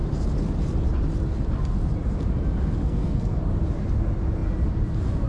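Railway station concourse ambience: a steady low rumble of crowd and station noise.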